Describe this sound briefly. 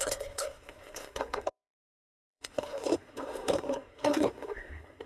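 Dishes and utensils clinking and clattering, with a few brief ringing tones.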